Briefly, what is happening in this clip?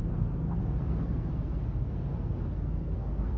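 A vehicle engine running steadily, a low rumble.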